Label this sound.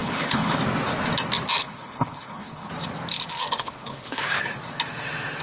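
electrical tape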